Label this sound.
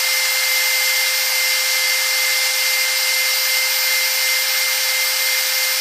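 power drill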